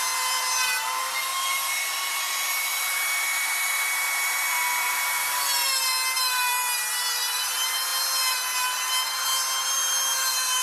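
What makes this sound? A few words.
hand planer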